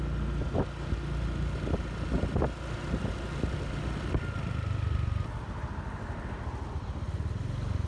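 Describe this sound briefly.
Motorbike engine and road noise in city traffic: a steady low rumble.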